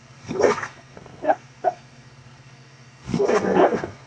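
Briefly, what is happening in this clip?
A sleeping dog barking and yipping in its sleep.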